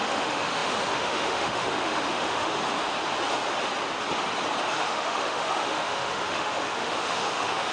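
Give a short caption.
Steady rushing noise of broken concrete and rubble pouring down a building under demolition, over the low steady hum of the demolition machine's engine.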